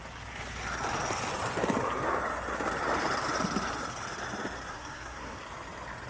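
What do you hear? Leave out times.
Scratch-built gauge 1 live steam tank locomotive running on garden track.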